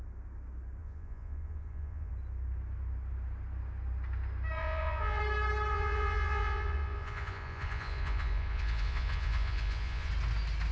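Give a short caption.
SU46 diesel locomotive hauling a passenger train, its engine running with a heavy low rumble as it approaches and passes.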